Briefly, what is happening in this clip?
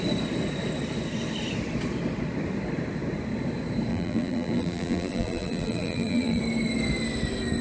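A nordbahn electric multiple unit running past along the platform: a steady rumble of wheels on rail.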